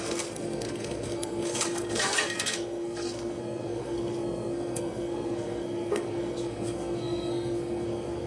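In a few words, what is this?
hand tools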